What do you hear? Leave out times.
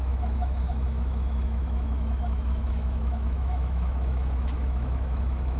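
Dump truck engine running with a steady low drone, heard from inside the cab while the truck is driven.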